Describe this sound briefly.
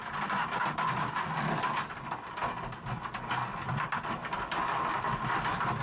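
Willow rods creaking, rustling and clicking as two pairs of hands weave them between the closely set stakes of a wicker basket, in an uneven run of rubbing and small clicks.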